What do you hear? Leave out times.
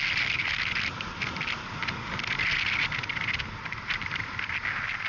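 Rushing noise of a motorcycle on the move, recorded from the rider's camera.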